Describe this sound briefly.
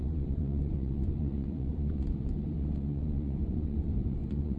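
Jet airliner cabin noise in flight: a steady low rumble of engines and airflow heard inside the cabin from a window seat over the wing, holding an even level throughout.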